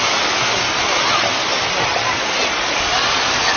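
Steady rushing splash of water as a huge shoal of tamban (sardines) thrashes at the surface in the shallows.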